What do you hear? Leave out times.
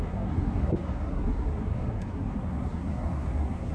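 Car driving, heard from inside the cabin: a steady low rumble of engine and road noise.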